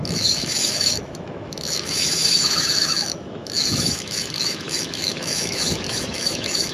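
Spinning reel buzzing in three bursts, the last one breaking into rapid clicks, as a hooked fish pulls line against the drag during the fight.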